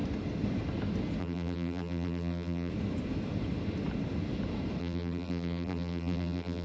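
Steady low rumble inside the cabin of a Boeing 737-800 on approach: its CFM56 jet engines and the airflow over the fuselage, heard from a seat over the wing. The noise swells a little near the end.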